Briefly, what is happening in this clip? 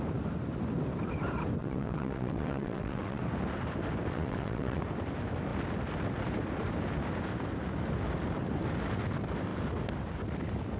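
Steady rush of wind over the microphone mixed with the car's road and engine noise while driving at speed.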